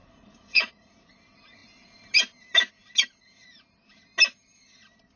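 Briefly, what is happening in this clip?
Peregrine falcon chicks giving faint, high, short begging cheeps over and over while being fed, broken by about six loud, very short sharp sounds.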